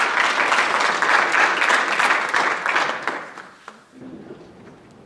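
Audience applauding in a hall, dying away about three and a half seconds in.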